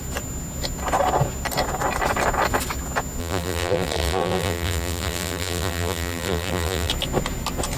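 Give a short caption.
Small metal parts of a miniature four-cylinder flathead engine clicking and clinking lightly as a steel camshaft is handled and slid into its bore in the aluminium block.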